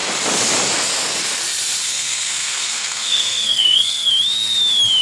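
A lit dynamite fuse hisses steadily. About three seconds in, a wavering whistle joins it and falls in pitch as the stick of dynamite flies through the air. It ends in a loud splash as the stick hits the water, near the end.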